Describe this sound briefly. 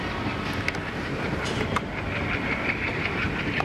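Alco WDM-series diesel locomotive hauling a passenger train as it approaches, its engine running steadily under the rumble of the coaches, with a few sharp clicks of wheels over rail joints.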